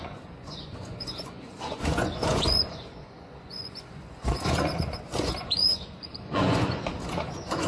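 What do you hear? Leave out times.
Canary moving about at its nest in a wire cage: irregular fluttering wings and rustling in the nest, with a few short high chirps.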